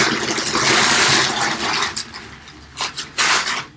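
Plastic mailer bag being opened and handled: dense crinkling and rustling for about two seconds, then a few sharp crackles.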